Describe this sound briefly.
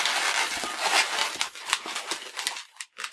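Inflated latex modelling balloons being twisted and rubbed against each other by hand, a dense squeaking and rubbing of latex on latex.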